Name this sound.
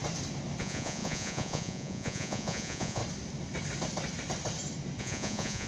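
passenger train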